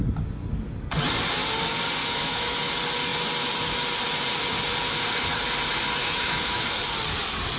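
Portable band saw starting about a second in and cutting through metal stock clamped in a bench vise: a loud, steady motor whine with a bright blade-on-metal edge. It winds down near the end.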